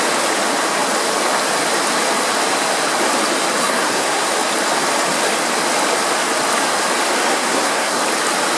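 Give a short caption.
Shallow mountain stream rushing and splashing over rocks: a steady, even rush of water with no breaks.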